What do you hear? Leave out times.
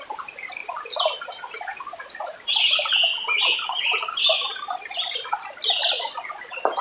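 Several birds singing and calling together.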